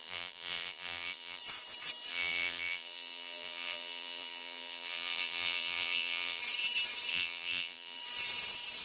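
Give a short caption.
Wood lathe running while a hand-held turning tool cuts the face of a spinning barn-wood disc blank: a steady motor hum under an uneven scraping hiss as shavings peel off.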